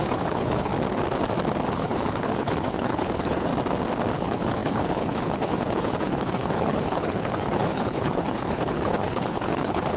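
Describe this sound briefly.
Steady rush of wind on the microphone of a flexwing microlight trike in cruising flight, blended with the constant drone of its pusher engine and propeller. The noise stays even throughout, with no change in pitch or level.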